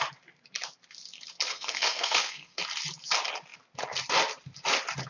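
Upper Deck Black hockey card box being opened by hand and the pack pulled out: irregular crinkling and rustling of cardboard and wrapper, in short bursts with small gaps.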